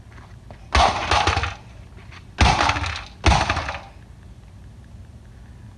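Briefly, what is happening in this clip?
Three heavy hammer blows on a DirecTV satellite receiver's metal case.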